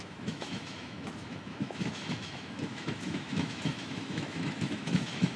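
Freight wagons rolling slowly on the rails, with an irregular clatter of wheels and couplings that grows louder.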